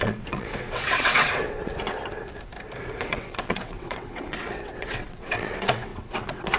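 1.5 mm² green-and-yellow PVC single cable being pushed by hand into PVC conduit: soft rubbing and scraping of the insulation sliding through. A louder rubbing hiss comes about a second in, with small scattered clicks.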